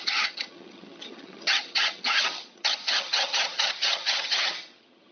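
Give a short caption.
Cordless impact driver hammering a clutch bolt tight on a minibike engine, run in short trigger bursts.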